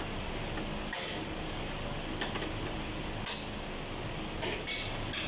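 Plastic front bumper cover of a Hyundai Sonata being pried and pulled off, its retaining clips giving way in several sharp snaps: the loudest a little over half a second in, another midway, and a pair near the end.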